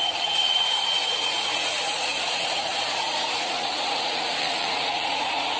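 A convoy of army trucks driving past, their engines running under steady road noise, with a thin high tone held over it.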